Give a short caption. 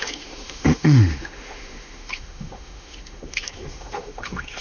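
Light water splashing and dribbling with small knocks and clicks as hands work in a bucket of water on a small boat.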